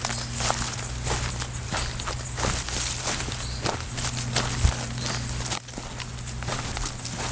Walking on the grove herb field, São Sebastião da Grama - SP, Brasil - Walking on the grove herb field
Paisagem Sonora:
This soundscape archive is supported by Projeto Café Gato-Mourisco – an eco-activism project host by Associação Embaúba and sponsors by our coffee brand that’s goals offer free biodiversity audiovisual content.
Recorded with a Canon DlSR 5d mark II
We apreciare a lot your visit here. Have fun! Regards